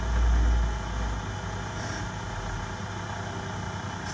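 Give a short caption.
Electric wood lathe running steadily.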